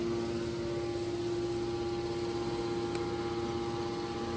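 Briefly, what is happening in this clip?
Electric motor and hydraulic pump of a scrap aluminium hydraulic baler running steadily, an even mechanical hum with several held tones.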